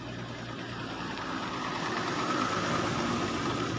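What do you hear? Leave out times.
A motor vehicle passes by.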